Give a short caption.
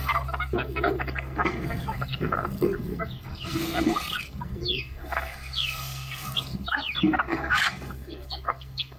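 A flock of free-range hens clucking and calling while they feed, many short overlapping calls with quick high falling notes among them, over a steady low hum.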